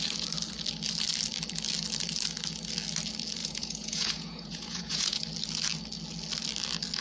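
Plastic cling film faintly crinkling and crackling as fingertips pick and peel it off a glue-coated diamond painting canvas, in small irregular clicks. The film is stuck fast in the glue and tearing instead of releasing.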